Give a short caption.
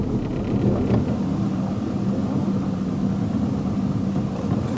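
Motorboat engine running steadily with a low, even hum.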